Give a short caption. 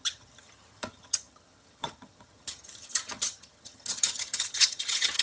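A few light clicks and taps.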